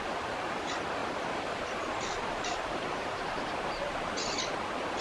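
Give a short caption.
Waterfall rushing steadily, with short high bird chirps scattered over it, coming in loose clusters.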